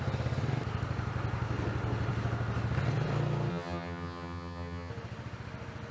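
A small engine running with a fast, even chugging beat, loud at first and dropping suddenly to a lower level about three and a half seconds in.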